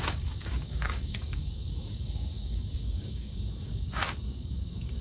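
A few faint, short swishes over a low steady background hiss, the clearest about four seconds in: a paintbrush spreading citrus gel paint stripper over a car's painted rear fender panel.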